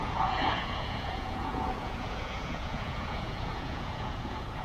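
Steady wind rumbling on the microphone over the wash of breaking surf.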